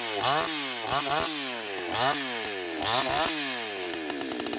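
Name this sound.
chainsaw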